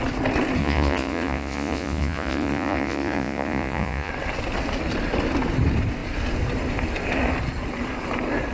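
Hardtail mountain bike rolling down a dirt trail: steady tyre noise on the dirt with many small clicks and knocks from the bike rattling over the ground.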